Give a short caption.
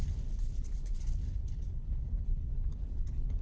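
Cabin noise of a Tata Tiago hatchback driving on a rough, wet dirt track: a steady low rumble of engine and tyres, with hiss that rises and falls now and then.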